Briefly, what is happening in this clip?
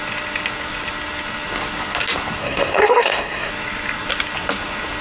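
Small hand tools working on a model truck's metal chassis: scattered clicks, taps and short scrapes of a screwdriver and nut driver on screws and nuts.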